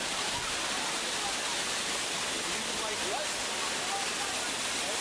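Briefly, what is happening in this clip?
Rancheria Falls, a waterfall cascading over rock, giving a steady, unbroken rush of falling water.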